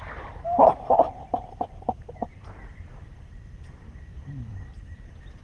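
A hooked bass splashing at the water's surface, followed about half a second in by a quick, irregular run of sharp slaps and clicks lasting under two seconds.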